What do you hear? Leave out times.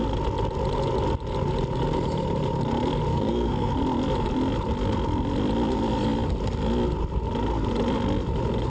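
Two-stroke engine of a 2015 Husqvarna TE125 dirt bike running hard on a trail, its revs rising and falling continually with the throttle.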